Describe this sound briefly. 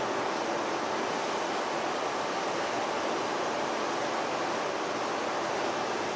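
Steady, loud rushing factory noise with no distinct hammer blows.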